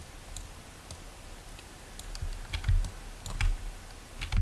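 A few soft, scattered clicks from working a computer at a desk, mostly in the second half, with a slightly louder click and thump near the end.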